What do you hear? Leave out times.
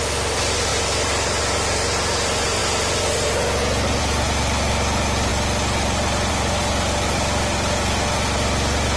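Mini rice huller running steadily under power, driven by its small petrol/LPG combo engine, with a constant engine hum and milling noise while it hulls paddy.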